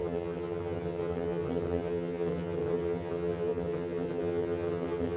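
Truck diesel engine running steadily, with a steady whine over it that stops shortly before the end.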